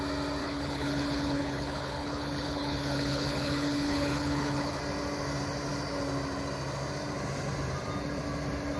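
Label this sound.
bulldozer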